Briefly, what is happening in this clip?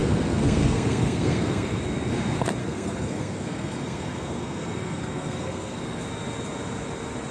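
Subway train running past the platform.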